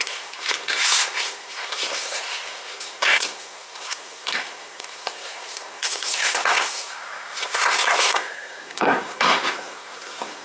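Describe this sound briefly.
Handling of a plastic screen-protector film and its paper packaging: a run of rustles and crinkles broken by several sharp taps and clicks.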